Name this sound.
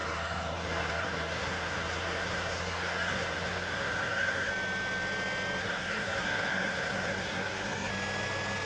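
jet engine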